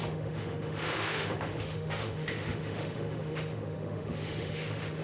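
Cardboard shipping box being handled: flaps rustling and the welder scraping against the cardboard as it is lifted out, loudest about half a second in, over a steady low hum.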